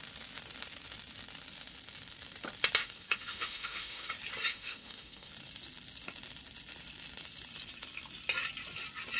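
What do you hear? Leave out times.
Fat sizzling in a hot metal pan, with a few sharp pops.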